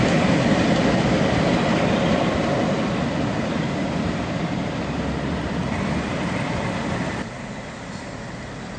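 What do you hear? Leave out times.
Diesel-hauled train passing, its locomotive engine and wheels fading steadily as it draws away.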